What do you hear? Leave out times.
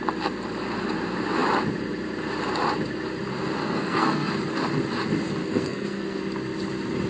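2011 Jeep Grand Cherokee's 3.6-litre Pentastar V6 running at low speed under light, varying throttle as the vehicle climbs a dirt slope on four-wheel drive, its note shifting a few times.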